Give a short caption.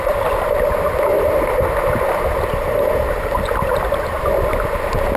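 Muffled underwater audio through an action camera's housing: rushing, sloshing water with a steady hum.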